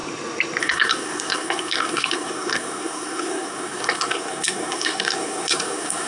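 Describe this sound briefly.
Hard clicks and crunches from handling a pearl mussel's shell and pearls.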